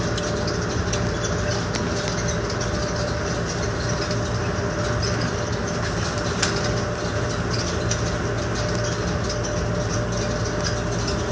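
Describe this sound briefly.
Automated airport people-mover shuttle running along its elevated guideway, heard from inside the car: a steady hum with a held mid-pitched whine and a few faint ticks.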